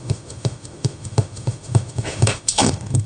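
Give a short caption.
Irregular light clicks and taps of a small precision screwdriver driving tiny screws into an opened iPhone 4S's metal frame.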